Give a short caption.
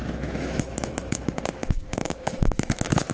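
Ground firework fountain spraying sparks with a steady hiss.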